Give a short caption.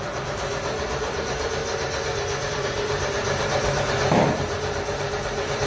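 A machine motor running steadily with a constant hum.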